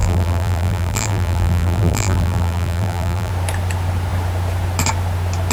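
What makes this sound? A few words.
computer mouse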